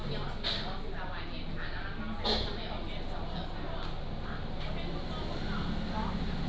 南寮村, Lüdao Township - In the restaurant
In the restaurant